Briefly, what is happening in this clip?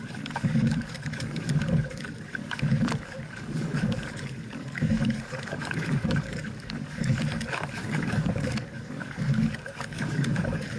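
Double sculling shell under way.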